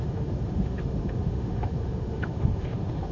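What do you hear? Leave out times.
Water and wind around a small wooden canoe: a steady low rumble of wind on the microphone and water against the hull, with scattered light knocks and ticks.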